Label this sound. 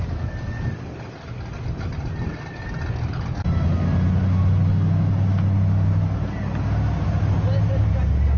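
car exhaust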